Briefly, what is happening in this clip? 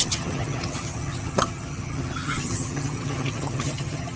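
A dog mouthing and chewing a piece of desalted gompi, a soft brown seaweed, with a few short wet clicks, over a steady low hum.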